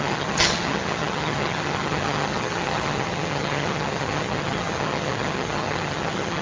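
Vintage Kässbohrer Setra coaches' diesel engines running as the buses pull past at low speed, a steady low rumble. A brief sharp hiss cuts in about half a second in.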